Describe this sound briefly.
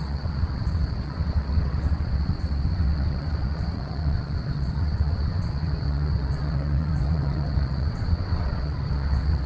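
Insects trilling in one unbroken high, steady tone.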